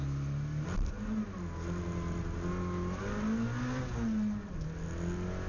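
Car engine heard from inside the cabin, accelerating hard from a standstill. Its pitch climbs and drops back with each gear change, with a short knock about a second in.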